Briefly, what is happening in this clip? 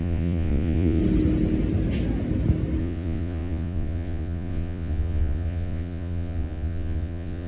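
Heavy diesel truck engines running close by, a deep steady rumble whose engine note rises and falls as the trucks idle and move off.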